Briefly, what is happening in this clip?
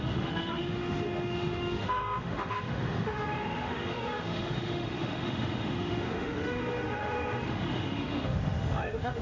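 Busy city road traffic.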